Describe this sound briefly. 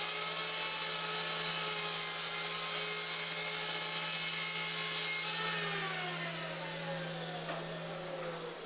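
Festool plunge track saw running as it cuts through plywood along its guide rail.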